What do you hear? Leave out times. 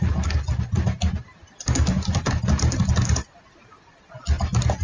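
Typing on a computer keyboard.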